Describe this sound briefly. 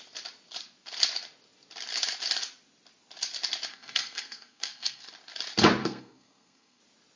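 MoYu RS3 M 2020 3x3 speedcube being turned very fast: rapid runs of plastic clicking and clattering turns, coming in bursts.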